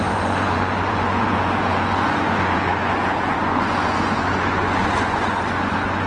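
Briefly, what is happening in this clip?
Road traffic passing close by.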